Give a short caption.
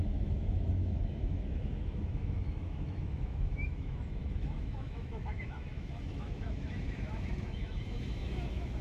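Steady engine and road rumble of a moving ambulance, heard from inside its cabin, with the noise of passing city traffic.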